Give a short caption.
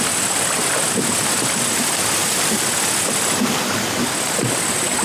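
Oars dipping and splashing as a small rowing boat is rowed across calm water.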